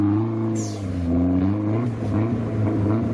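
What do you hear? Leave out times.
Off-road 4x4 competition vehicle's engine revving up and down repeatedly under load as it crawls through deep mud, its pitch rising and falling several times.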